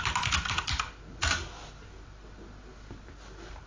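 Typing on a computer keyboard: a quick run of keystrokes for about a second, then one more key press shortly after.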